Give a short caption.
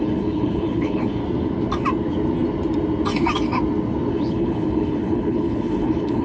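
Steady drone inside a Boeing 737's cabin on the ground, its engines idling, with a faint steady whine above the hum.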